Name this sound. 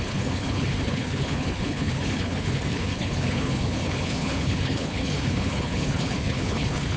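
car engine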